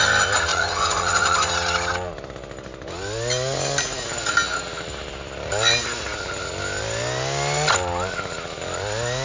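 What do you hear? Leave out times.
Echo SRM-225 two-stroke trimmer engine revving up and falling back again and again as the circular saw blade mounted on it cuts into logs. Sharp cracks come from the blade biting the wood.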